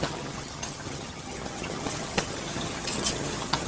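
Close handling noise as an ice-fishing spinning rod and reel are worked: a steady low rumble of clothing and gear rustle with a few sharp clicks.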